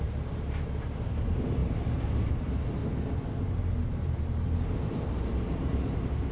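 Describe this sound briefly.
Caterpillar C13 straight-six diesel of a NABI 40-foot transit bus, heard from the rear seat, working and easing off as the bus drives.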